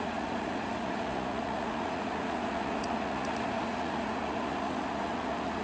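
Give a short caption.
Diesel engine of a GWR Class 43 HST power car running close by: a loud, steady drone held at one constant pitch.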